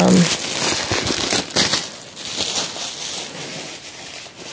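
Plastic shrink-wrap crinkling and crackling as it is pulled off and handled on a boxed card deck, busiest in the first couple of seconds and then thinning out to a few faint rustles.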